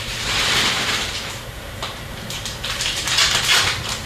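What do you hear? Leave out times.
Foil wrapper of a hockey trading-card pack crinkling as it is handled and torn open, in two bursts of rustling.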